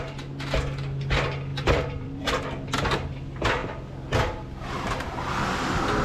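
Footsteps knocking on the rungs of an aluminium extension ladder while climbing, about eight knocks spaced roughly half a second to a second apart. An engine runs steadily underneath and grows louder near the end.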